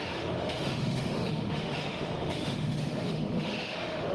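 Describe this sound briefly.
Vertical form-fill-seal pouch packing machine running.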